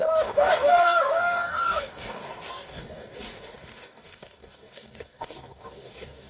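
A rooster crowing once, starting about half a second in and lasting about two seconds, in a few stepped, held notes.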